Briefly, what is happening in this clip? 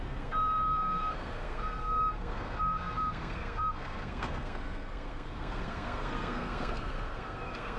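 CAT 740B haul truck's diesel engine running as the truck drives, with a whine from the engine and drivetrain rising and falling in pitch.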